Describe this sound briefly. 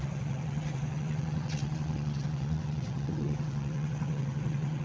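A river ferry's engine running steadily, a low even drone.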